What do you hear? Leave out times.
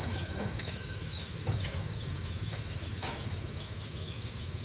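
Insects trilling in one steady high-pitched tone, with a low rumble beneath and a few faint clicks.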